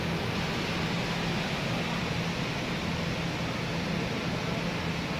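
Floodwater rushing out through an open dam spillway shutter in a loud, steady rush of falling water and spray, with a constant low hum underneath.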